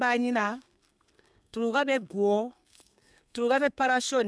Simatelele, Binga, Zimbabwe - I'm Polina Munenge, a weaver....
Polina Munenge is a member of Simatelele Women’s Forum and a weaver. In her interview she talks about a number of common weaving patterns among the women. She also explains how the weavers are selling their products.
a recording by Ottilia Tshuma, Zubo's CBF at Simatelele; from the radio project "Women documenting women stories" with Zubo Trust, a women’s organization in Binga Zimbabwe bringing women together for self-empowerment.
Zambia, 26 July, 19:00